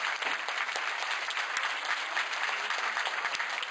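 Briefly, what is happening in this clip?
Audience applauding, dense and steady.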